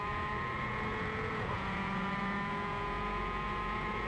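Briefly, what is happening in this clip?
Superkart's two-stroke racing engine heard from on board at race pace. The engine note repeatedly winds up in pitch and drops sharply as the kart shifts and brakes.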